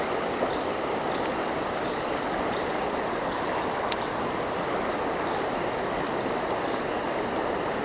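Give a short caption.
Shallow, fast river running steadily over rocks and around boulders: an even rushing of water.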